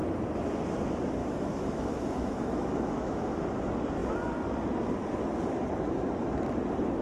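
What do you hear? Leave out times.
Military jet engines running loud and steady as a pair of fighter jets climb away after takeoff.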